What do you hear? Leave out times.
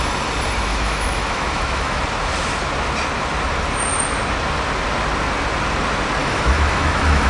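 Diesel double-decker bus idling at a stop amid street traffic.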